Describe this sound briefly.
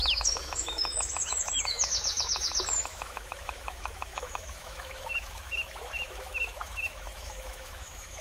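Forest birds chirping, with bursts of fast high trills and short repeated calls.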